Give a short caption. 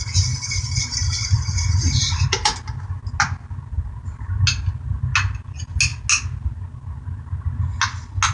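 Wire whisk stirring milk and cream in a metal saucepan.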